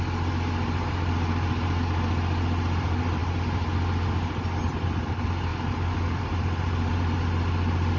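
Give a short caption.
Tractor diesel engine running steadily while driving the hydraulic crane that stands a concrete pole upright.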